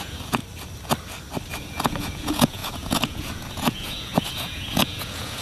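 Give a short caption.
Multi-tool knife blade cutting a notch into a wooden hand-drill fireboard.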